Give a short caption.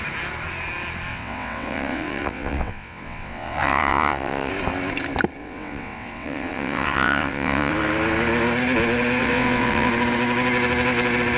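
Dirt bike engine heard from the rider's helmet, revving up through the gears and backing off again and again as it races over rough ground, with wind rushing over the microphone and a few sharp knocks from the bumps.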